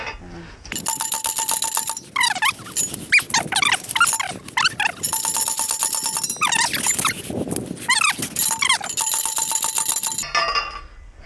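A manual post driver is pounding a steel T-post into frozen ground, with repeated clanging metal-on-metal strikes and a ringing tone. The strikes come in three bouts with short pauses between them and stop about ten seconds in.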